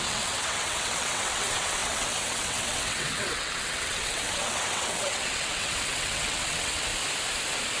a modern fountain in the shopping zone - spraying water rings
soundmap d - social ambiences and topographic field recordings
Stuttgart, Germany, 19 June, 18:21